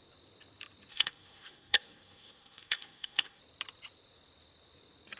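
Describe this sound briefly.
Tent being pitched.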